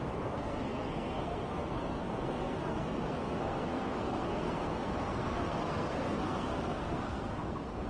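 Ocean surf breaking and washing up a sandy beach: a steady rush of noise, with some wind on the microphone.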